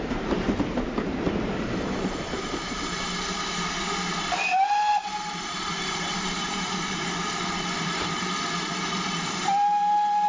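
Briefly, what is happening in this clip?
Steam railway sounds: a train rumbling along the platform.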